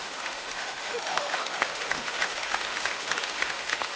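Studio audience applauding: many hands clapping in a steady patter.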